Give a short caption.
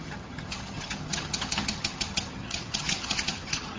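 Airsoft guns firing.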